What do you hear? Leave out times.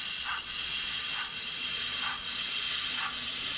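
Sound-decoder steam effects from an HO-scale model of an SNCF 141 E steam locomotive.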